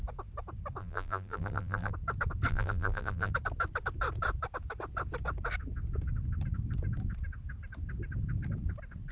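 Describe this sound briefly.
Chukar partridges calling.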